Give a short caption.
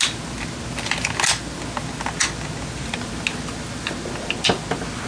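Metal belt buckle clicking and clacking as it is handled on its leather strap: a handful of sharp clicks.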